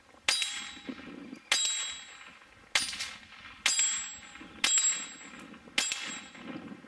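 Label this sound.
gunshot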